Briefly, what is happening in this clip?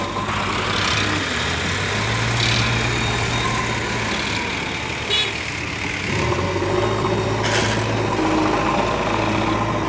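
Diesel engine of a JCB 3DX backhoe loader running and revving up and down in spells as it digs and loads soil, with tractor engines idling alongside.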